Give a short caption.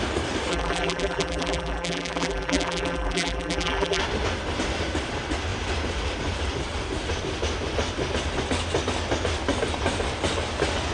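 VL80s electric freight locomotive passing close by.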